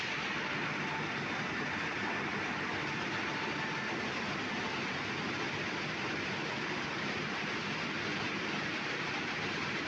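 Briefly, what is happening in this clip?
Steady, loud machinery noise of an overhead travelling crane moving a multi-magnet lifting beam through a steel mill hall, an even rush with no distinct beats.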